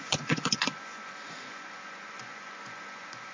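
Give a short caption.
Computer keyboard keystrokes.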